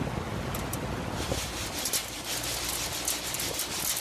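Attic fan running under a fan table, its airflow buffeting the microphone. From about one and a half seconds in, a dense rattle of many small clicks comes from dry black-eyed peas on the wire screen.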